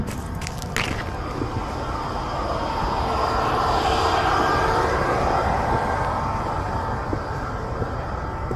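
An aircraft passing overhead, swelling over a few seconds and then fading away. A sharp click comes about half a second in, over a constant low rumble of handling noise from a camera worn on the cat's chest.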